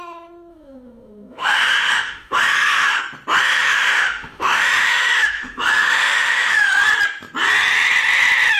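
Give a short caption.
A female Persian cat caterwauls while being mated.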